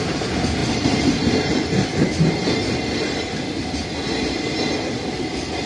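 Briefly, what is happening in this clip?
Container freight train's wagons rolling past close by: a continuous rumble of steel wheels on the rails, with the clickety-clack of wheels crossing rail joints.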